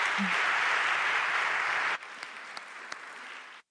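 Audience applauding, loud at first, then dropping abruptly to thinner, scattered clapping about two seconds in, and cutting off suddenly near the end.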